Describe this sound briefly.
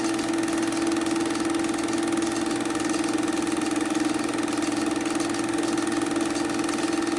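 Film projector running with a steady mechanical hum and whir.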